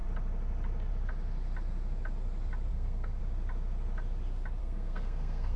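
Semi-truck diesel engine idling with a steady low rumble inside the cab, while a turn-signal flasher clicks evenly about twice a second.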